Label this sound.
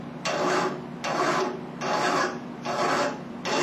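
file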